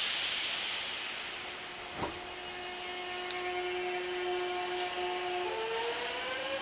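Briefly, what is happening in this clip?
Inside a Hankyu 8300 series electric train pulling out.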